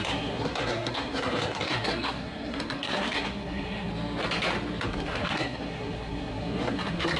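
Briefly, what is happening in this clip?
Komatsu PC45 mini excavator's diesel engine running steadily while the bucket digs.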